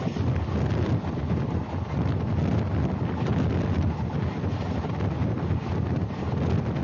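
Passenger express train running at speed: a steady rumble of coach wheels on the track, mixed with wind buffeting the microphone held outside the coach.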